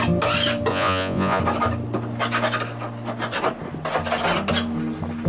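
Metal putty knife scraping old paint drips off a painted drywall surface in short, irregular rasping strokes.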